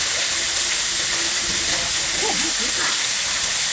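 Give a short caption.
Steady hiss of background noise, with a few faint short sounds scattered through it.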